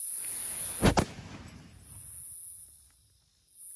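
A black-powder train fizzing as it burns, then the .40-caliber muzzleloading pistol barrel firing about a second in with one sharp, very loud bang. A rumbling echo dies away over the next two seconds.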